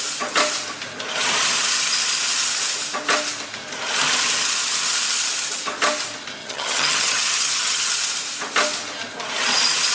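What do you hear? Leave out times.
Automatic chain link fence weaving machine running in steady cycles.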